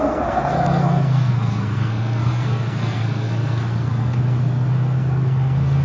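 After about a second of outdoor noise, the steady low drone of a car's engine and road noise heard from inside the cabin of an Audi on the move.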